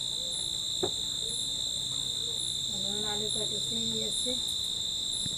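Crickets trilling steadily at night, one continuous high trill, with a second, higher insect call pulsing about once a second.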